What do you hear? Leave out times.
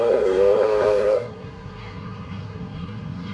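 Steam locomotive whistle blowing a short blast.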